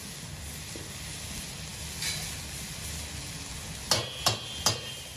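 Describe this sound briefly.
Mixed vegetables sizzling in a hot stainless steel wok as they are stir-fried, with a metal ladle scraping and knocking against the wok.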